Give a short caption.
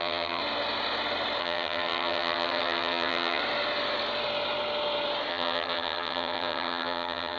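Massey Ferguson 385 tractor's four-cylinder diesel engine running steadily while it pulls a laser land-leveller scraper across ploughed soil.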